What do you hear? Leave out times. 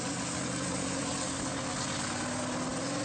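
Supercharged V8 of a 1969 Camaro running at low speed as the car pulls away. The engine note holds steady.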